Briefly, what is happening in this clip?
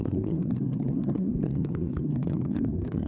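Cabin noise of a Boeing 737 on its takeoff roll: a loud, steady, deep rumble from the jet engines at takeoff thrust and the wheels on the runway, with many small rattling ticks.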